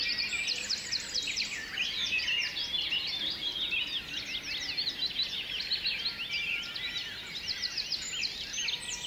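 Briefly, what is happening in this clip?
A dense chorus of many small birds chirping and singing at once, quick high-pitched notes overlapping without a break.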